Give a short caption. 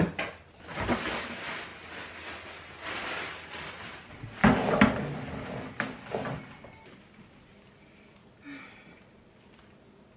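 Dishes and cookware being unpacked from a moving box and put away: plastic wrapping and bubble wrap rustling, crockery and pots clinking and clattering.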